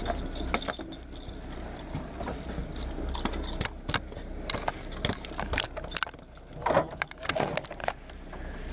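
Steady low drone of a sportfishing boat's engine, with a run of short clicks and metallic clinks on deck throughout.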